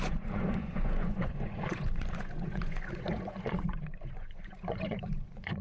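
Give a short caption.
Water rushing and splashing against a kiteboard, heard from a camera mounted on the board, with wind buffeting the microphone.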